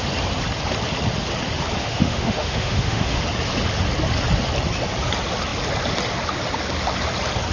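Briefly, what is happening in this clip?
River in spate after heavy rain, its muddy floodwater rushing steadily over gravel and through clumps of grass.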